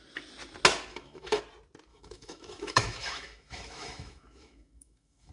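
Hard plastic toy parts being handled: a few sharp clicks and knocks, the loudest about half a second in, with light scraping and rubbing between.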